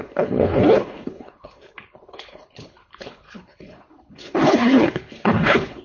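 Zipper on a fabric insulated thermal bag being pulled along its track in several separate strokes, with small handling clicks and rustles between them.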